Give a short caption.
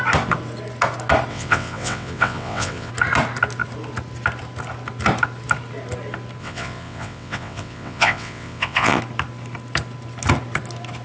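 Irregular clicks and taps of a hand screwdriver working screws into the plastic housing of an incubator, over a low steady hum.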